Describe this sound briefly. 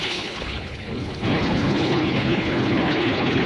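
Venice vaporetto (waterbus) under way: its diesel engine drones steadily under the rush of churned water in its wake.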